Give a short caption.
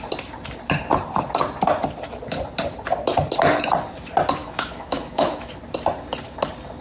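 A metal fork clinking and scraping against a mixing bowl while it mashes and breaks up canned salmon.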